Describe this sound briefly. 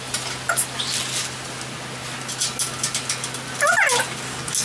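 Light scattered clicks and taps from handling small assembly parts.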